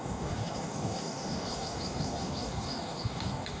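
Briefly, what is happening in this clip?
Lake-shore ambience with low wind and water noise.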